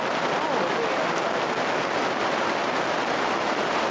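Heavy rain falling, a steady, dense hiss.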